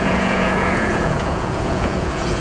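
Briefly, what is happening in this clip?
A car's engine pulling steadily, heard from inside the cabin, over a steady hiss of tyres and spray on a rain-soaked road.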